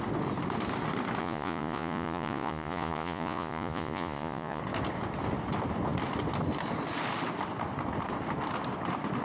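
Fireworks and firecrackers going off all around: a dense, continuous barrage of overlapping bangs and crackles, with no single blast standing out.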